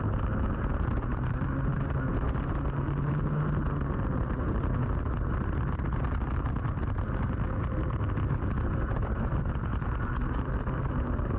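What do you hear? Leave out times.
Racing kart engine heard onboard at race pace, its pitch rising as it accelerates out of corners and dropping as it slows, with wind noise on the microphone and a dense hiss over it.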